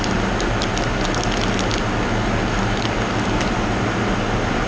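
Steady hum and hiss of a running fan. Over it come faint light clicks and crinkles of small metal fuel fittings (banjo bolts and copper sealing washers) and plastic parts bags being handled, mostly in the first two seconds.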